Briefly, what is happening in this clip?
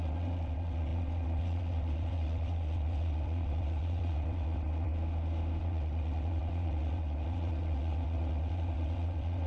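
Motorcycle engine running at a steady speed: a constant low drone with steady overtones that does not rise or fall.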